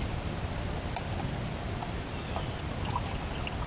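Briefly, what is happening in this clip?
Water being poured from a bottle into a small metal pot, faint.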